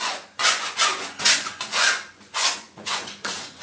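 A cake knife scraping and spreading thick acrylic paint across a stretched canvas in repeated rasping strokes, about two a second.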